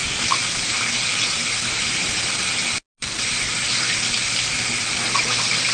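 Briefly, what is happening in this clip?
Running water.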